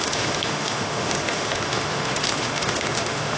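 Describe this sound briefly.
Hot water poured in a thin stream from a kettle onto coffee grounds in a mesh pour-over filter: a faint steady trickle with scattered small drips and ticks.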